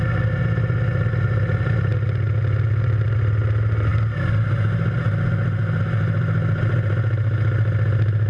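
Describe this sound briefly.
Triumph Thunderbird Storm's parallel-twin engine running steadily at road speed on the move.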